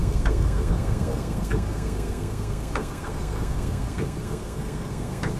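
Steady heavy rain with a deep rumble of thunder underneath that dies away about two and a half seconds in; now and then a single sharp drip stands out.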